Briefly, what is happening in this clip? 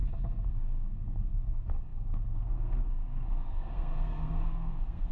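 FIAT 124 Spider Abarth's 1.4-litre turbocharged four-cylinder engine, its pitch rising and falling as it pulls through the revs and eases off.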